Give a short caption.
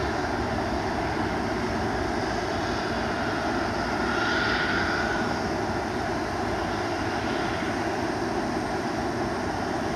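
Antonov An-124's four turbofan engines at takeoff power, a steady distant jet roar as the freighter lifts off and climbs.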